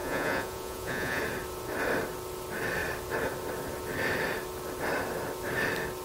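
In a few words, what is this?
breathing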